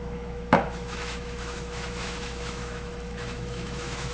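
Plastic bag of tapioca starch rustling faintly as a hand reaches in to scoop, with one sharp knock about three quarters of a second in. A faint steady hum runs underneath.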